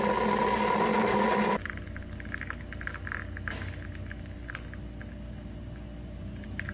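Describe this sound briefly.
Coffee poured into a small drinking glass: a clink.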